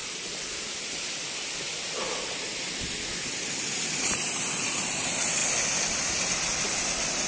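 Water of a small waterfall pouring over a rock ledge: a steady rushing hiss that grows louder about halfway through.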